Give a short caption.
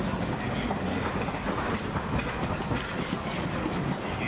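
Green Mover articulated low-floor tram rolling slowly past along the platform, with a steady rumble and clatter of its wheels on the rails.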